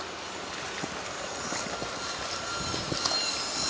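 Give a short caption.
Steady outdoor background noise by a harbour, with a few faint high tones and scattered light knocks.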